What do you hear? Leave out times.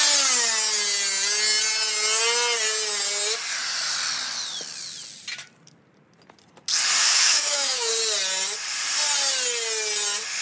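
Corded electric angle grinder cutting into the steel front fender at the wheel arch. Its motor whine sags and recovers in pitch as the disc bites under load.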